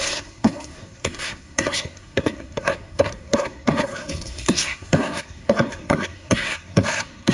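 Metal spoon scraping and knocking diced onions and tomatoes out of a bowl into a pot of hot oil: sharp clacks and scrapes about twice a second.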